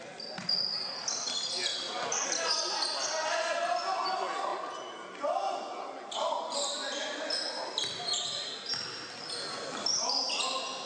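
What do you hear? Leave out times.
Basketball game on a hardwood gym floor: the ball bouncing, sneakers squeaking in short high chirps and players shouting, echoing in a large hall.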